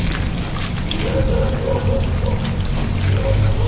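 Marinade poured from a saucepan onto shredded cabbage in a bowl: a faint, steady trickle of liquid.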